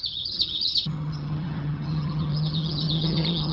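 A songbird singing rapid runs of high chirps in two phrases, the second starting a little past halfway. About a second in, a steady low hum starts underneath and carries on.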